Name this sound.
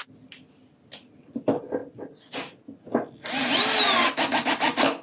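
cordless drill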